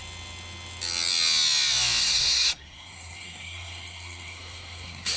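Electric bench-mounted chainsaw chain sharpener running. Its grinding wheel is lowered onto a chain cutter twice: first a loud grind of about a second and a half, then a second grind starting near the end. During each grind the motor's pitch sags under the load and recovers as the wheel lifts off.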